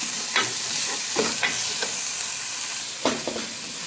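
Onions and garlic paste sizzling in hot oil in a pot while being stirred, with a few sharp knocks of the stirring utensil against the pot.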